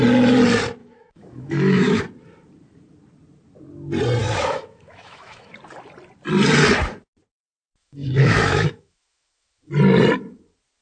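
Atlantic walrus calling: seven short, loud, pitched calls, one every second and a half or so, with a quieter low rumble running between the second and fourth calls.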